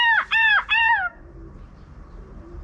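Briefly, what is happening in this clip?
Peacock calling loudly.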